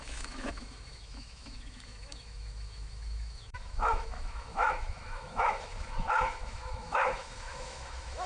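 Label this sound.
dog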